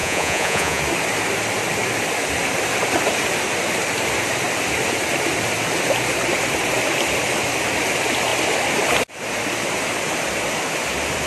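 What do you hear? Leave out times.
Steady rush of a shallow stream flowing over stones.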